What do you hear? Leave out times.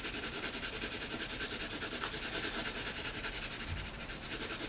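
Colour pencil shading on paper in quick, rapid back-and-forth strokes, a steady scratchy rub.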